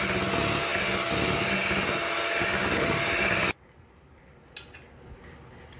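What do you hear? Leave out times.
Hanabishi electric hand mixer running with its beaters in cheesecake batter, the motor whine rising as it starts.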